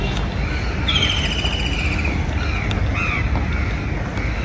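Crows cawing in short repeated calls. About a second in, another bird gives one longer call, falling slightly in pitch. Under it all is a steady low rumble.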